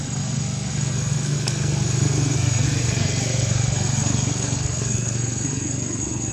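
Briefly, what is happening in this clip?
An engine running steadily: a low hum with a thin, steady high whine above it and a few faint clicks.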